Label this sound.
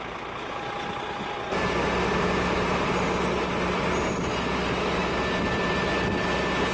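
fire truck engine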